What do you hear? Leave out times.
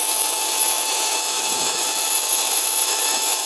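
Small homemade jet engine's turbine spinning at steady speed, a high whine over a hiss.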